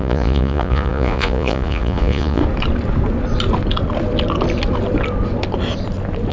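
A person chewing and biting a mouthful of curry and rice, with irregular sharp wet mouth clicks and smacks.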